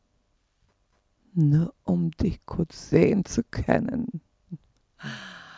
Speech > Solo speech
FOR FREE. verbirnge deine Zeit nur mit jemandem, der stunden fahrien würde nur um dich kurz sehen zu können. If you like, thank you !!!